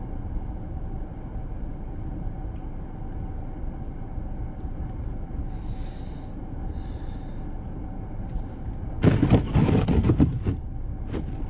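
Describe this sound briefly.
Inside a car stopped at a traffic light with the engine idling: a steady low rumble with a faint steady whine.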